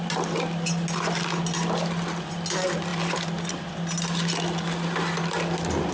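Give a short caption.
Perforated steel skimmer stirring crab pieces in gravy, scraping and knocking irregularly against the side of a metal pot, over a steady low hum.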